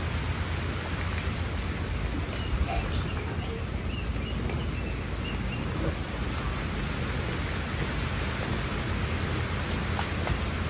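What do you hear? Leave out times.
Steady rain falling on broad garden leaves and ground, with single drops striking close by now and then.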